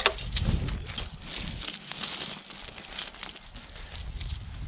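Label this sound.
tire chain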